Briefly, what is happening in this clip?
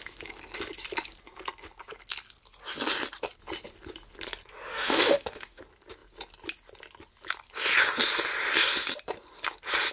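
Close-miked eating.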